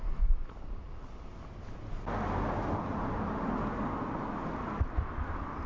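Steady city street traffic noise that starts abruptly about two seconds in, over a low rumble of wind on the microphone.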